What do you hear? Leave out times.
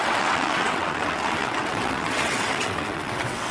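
Ice hockey game on an indoor rink: a steady hiss of skates carving the ice, with a few faint clicks of sticks and puck.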